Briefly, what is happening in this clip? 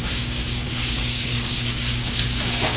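A whiteboard eraser wiped across a whiteboard in quick back-and-forth strokes, a repeated dry rubbing hiss, over a steady low electrical hum.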